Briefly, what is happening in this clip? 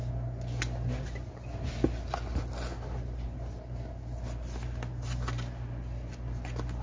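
Cardboard phone box and its packaging being handled and opened.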